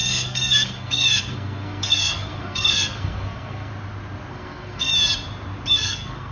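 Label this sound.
bird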